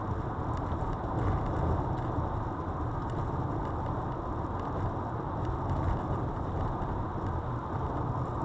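Steady road and tyre noise inside the cabin of a car driving at highway speed, with faint scattered ticks and rattles.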